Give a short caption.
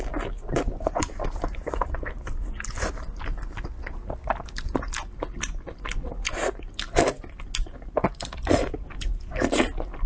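Close-miked biting and chewing of a chunk of braised fatty pork with its skin on: a steady, irregular run of sharp mouth clicks and smacks.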